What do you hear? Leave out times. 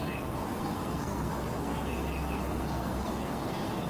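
Outdoor ambience: several birds chirping and singing in short repeated phrases over a steady background hiss.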